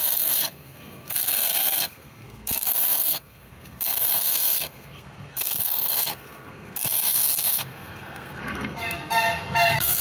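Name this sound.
arc welder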